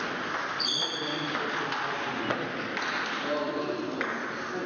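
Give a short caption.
Table tennis balls ticking off bats and tables again and again, from the rally on the near table and from play at other tables in the hall, with voices talking in the background.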